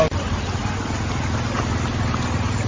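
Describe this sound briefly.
A motor vehicle's engine idling as a steady, evenly pulsing low rumble.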